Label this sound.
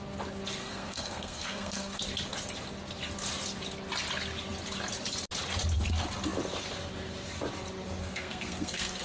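water sprayer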